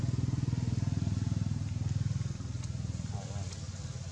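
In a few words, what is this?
engine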